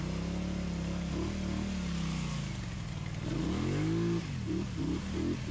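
850 ATV engine revving unevenly while wading through muddy water. About three and a half seconds in, a rising rev climbs and cuts off sharply, followed near the end by a quick string of short throttle blips.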